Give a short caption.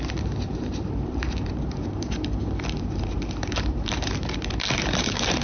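Thin clear plastic zip bag crinkling as it is handled and opened.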